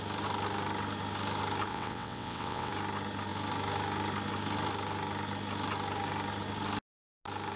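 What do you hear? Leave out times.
Myford ML7 lathe running steadily at its top speed of 800 rpm.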